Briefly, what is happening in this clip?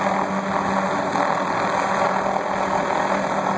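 Light helicopter in flight, its rotor and engine running steadily with a constant low hum.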